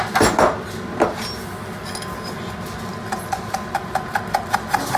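Clatter of kitchenware as blended soup is poured into a metal sieve over a glass bowl, then a spoon scraping round the wire-mesh sieve in quick, even ticks, about five a second, pushing the soup through.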